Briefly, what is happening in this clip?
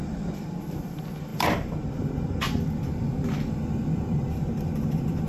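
Kerosene oil boiler's burner running with a steady low hum, firing again after being repaired. Several sharp knocks and clunks sound over it.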